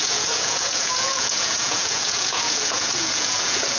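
Browned onions, green chillies and garlic paste frying in hot oil in a steel pot: a steady sizzle with a few small pops.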